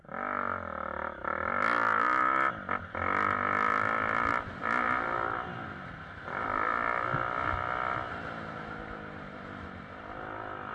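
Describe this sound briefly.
Motocross bike engine heard from its onboard camera, revving hard through the gears in repeated bursts of throttle.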